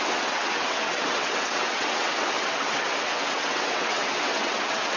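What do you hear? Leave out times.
Heavy hail and rain pelting the pavement, roofs and porch, a dense, steady downpour noise.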